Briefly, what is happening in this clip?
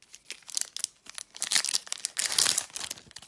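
Foil wrapper of a trading-card pack being torn open and crinkled by hand.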